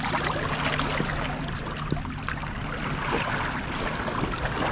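Sea water washing and lapping against the breakwater, an even rushing wash with a steady low hum beneath it and a few faint ticks.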